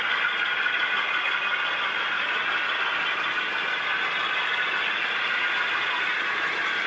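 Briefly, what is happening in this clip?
Model train running along the layout's track: a steady whine and squeal from the locomotive's motor and the wheels on the rails, its pitch drifting slowly up and down.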